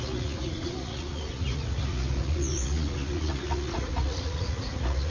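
Chickens clucking in short broken calls, with a few brief high chirps, over a steady low rumble.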